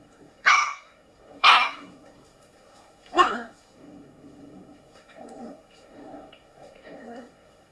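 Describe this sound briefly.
Shiba Inu dogs squabbling over a toothbrush chew: low growling.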